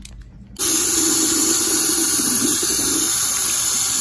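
Sink faucet turned on about a second in, then water running steadily from the tap into the sink as a makeup brush is rinsed under the stream.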